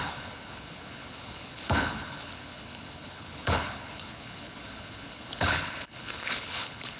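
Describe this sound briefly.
Axe chopping into the trunk of a small standing tree to fell it.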